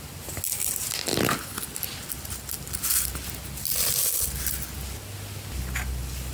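Plastic cap being worked off a small plastic jar of gold sequins, with a cluster of sharp plastic clicks and crackles about half a second in, then a short rustle about three and a half seconds in as the sequins are poured out of the jar.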